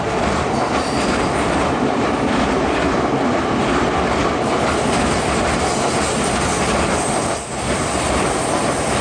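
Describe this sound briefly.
Electric commuter train crossing a steel bridge, a steady low rumble.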